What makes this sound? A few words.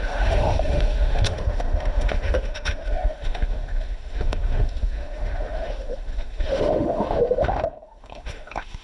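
water splashing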